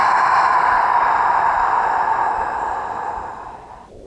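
A long, slow exhale through the mouth, a breathy rush that fades away gradually over about four seconds.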